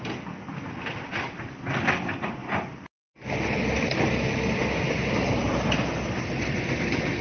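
Hydraulic excavator engine running, a steady mechanical rumble with a constant high hiss. Before it, a brief gap at a cut, and short irregular knocks and rustles.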